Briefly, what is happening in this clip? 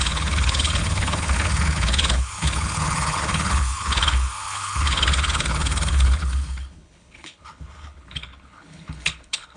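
Small electric motors in the rear axles of a Bruder John Deere 9620RX RC conversion whirring through their plastic gearboxes on a test run, after burrs that made the parts rub were filed off.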